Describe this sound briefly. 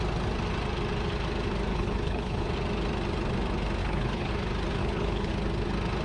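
1942 Fordson Model N's 4.4-litre four-cylinder petrol/TVO engine running steadily while the tractor pulls a two-furrow trailed plough through the soil.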